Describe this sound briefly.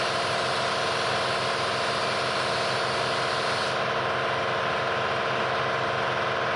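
Air compressor running steadily with a constant mechanical hum, under the hiss of a paint spray gun.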